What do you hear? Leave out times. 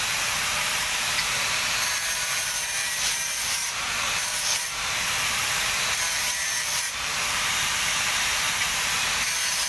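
Angle grinder working a steel padding plate: a steady high hiss of the disc on steel.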